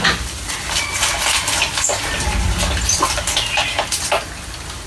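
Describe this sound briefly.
A rat caught in a water-filled glass tank trap, thrashing under a layer of floating white beads: faint splashing, with crackling clicks and rustles of the beads against the glass.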